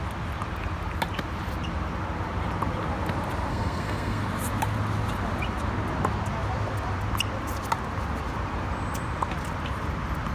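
Tennis rally on a hard court: sharp pops of the ball struck by racket strings and bouncing. The loudest hits come about every three seconds, over steady background noise.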